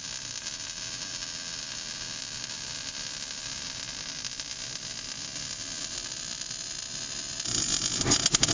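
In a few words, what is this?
welding arc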